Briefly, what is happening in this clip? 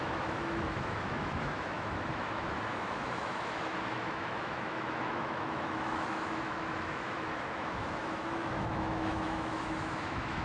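Twin jet engines of a Boeing 787-9 Dreamliner at taxi power as the airliner rolls past, a steady rushing whine.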